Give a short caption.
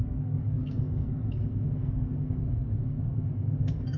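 A few faint, sharp clicks, about five spread through, from the ring of a Nest Thermostat E being pressed and turned to scroll through its menus, over a steady low hum.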